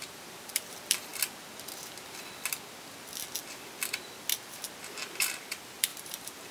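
A dozen or so faint, irregular clicks and scrapes of a beading needle picking up tiny 11/0 glass seed beads (rocailles).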